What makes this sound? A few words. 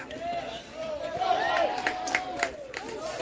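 baseball bat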